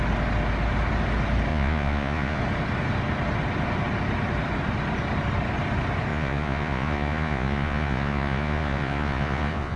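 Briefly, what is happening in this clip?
Truck engine running steadily to drive the hydraulic system of a Palfinger PK 54000 G truck-mounted loader crane as the crane lifts and swings a load, a continuous mechanical drone.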